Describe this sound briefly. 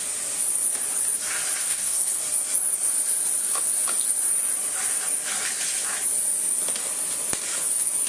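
Victor V9 vacuum cleaner running, sucking dust through its hose and nozzle: a steady rush of air over a constant high motor whine, with a few short knocks as the nozzle hits the plastic housing.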